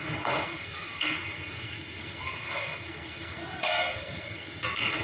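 Several sharp clinks of a slotted steel spoon knocking against a steel kadhai and bowl while fried gulab jamuns are lifted out of the ghee, the loudest about four seconds in.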